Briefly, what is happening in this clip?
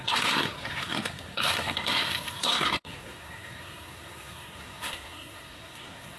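Crab curry sizzling in a metal wok.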